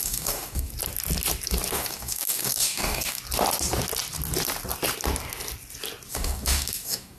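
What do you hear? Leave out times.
Homemade slime with small beads mixed in, squished, pressed and stretched by hand: a steady run of irregular wet crackles, clicks and sticky tearing sounds.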